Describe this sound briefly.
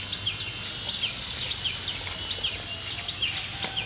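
Insects droning in a steady, high-pitched chorus, with many short chirps and a few sharp clicks over it.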